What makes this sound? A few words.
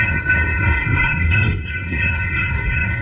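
crossing bell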